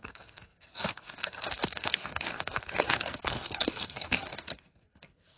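Wax-paper wrapper of a 1989 Donruss baseball card pack being torn open and crinkled by hand: a dense run of crackling and tearing from about a second in, stopping near the end.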